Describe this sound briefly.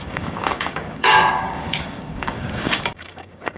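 Metal parts and tools being handled: scattered clicks and knocks.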